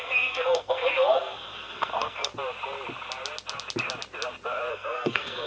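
Quansheng UV-5R Plus handheld's loudspeaker playing a distant amateur operator's voice received on upper sideband on the 20 m band, thin and narrow-sounding over steady hiss. Several sharp clicks break in as the radio's keys are pressed.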